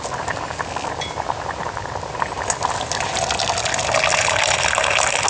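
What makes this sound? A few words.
water pouring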